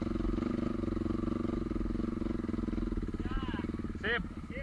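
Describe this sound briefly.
Yamaha WR155R trail bike's single-cylinder four-stroke engine running under load on a steep dirt climb while the bike is towed by a rope. The revs rise gradually to a peak.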